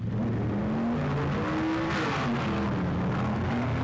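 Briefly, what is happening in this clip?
Drag racing cars at full throttle, loud engines pulling away down the strip.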